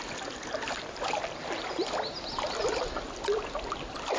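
Stream water trickling, with small splashes and scattered clicks and knocks as a hooked brown trout is brought in. A man's voice starts near the end.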